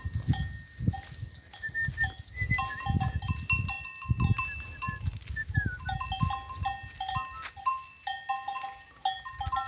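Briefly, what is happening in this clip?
Small bells on a herd of goats and sheep clinking irregularly as the animals trot through dry scrub, with the thud of hooves and footsteps on dry ground underneath.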